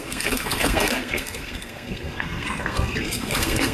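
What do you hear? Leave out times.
Mountain bike rolling down a rough dirt trail: the rear freehub buzzes while coasting, and the tyres crunch and the bike rattles over bumps in irregular clicks and knocks.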